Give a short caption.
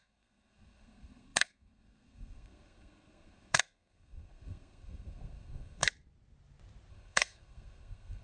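BSA Scorpion Mark II .22 spring-piston air pistol being fired repeatedly at a target.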